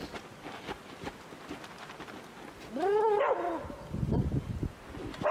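A dog gives one drawn-out whining call about two and a half seconds in, rising and then falling in pitch, and a short yelp near the end, over crunching in the snow.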